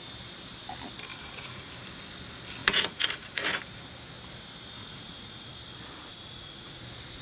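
Ice rattling in a metal drink cup as it is handled: a short cluster of sharp clinks about two and a half seconds in, over a steady high insect hiss.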